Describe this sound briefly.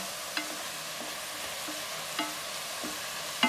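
Diced onions frying in a nonstick pot, sizzling steadily while a wooden spoon stirs them with occasional knocks against the pot.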